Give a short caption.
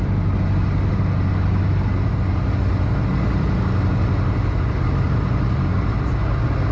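The flat-four engine of a 1949 Aeronca Champ 7CCM, heard from inside the cabin.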